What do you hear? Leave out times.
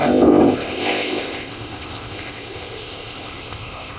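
Toilet flushing in a tiled restroom.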